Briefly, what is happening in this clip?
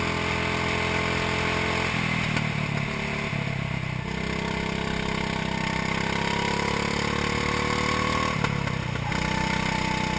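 Go-kart engine running hard at racing speed, its pitch climbing along the straights.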